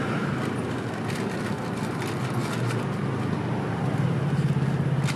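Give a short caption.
Street background noise with traffic.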